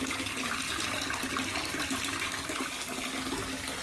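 Bath tap running into a filling bathtub: a steady rush of water, easing slightly toward the end.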